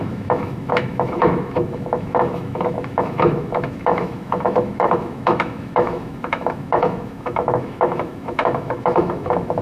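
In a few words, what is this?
screwdriver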